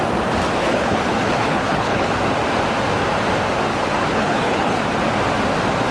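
Steady road roar from inside a moving car in a road tunnel: tyre and engine noise on a wet road. It is loud and even, with no breaks.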